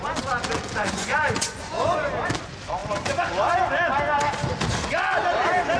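Cornermen shouting instructions during a kickboxing fight, with sharp thuds and slaps of kicks and punches landing several times.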